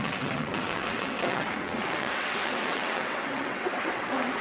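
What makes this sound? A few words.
river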